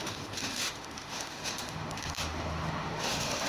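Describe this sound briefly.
Clear plastic packaging bag crinkling and crackling as hands handle and open it, with irregular sharp crackles among the rustling.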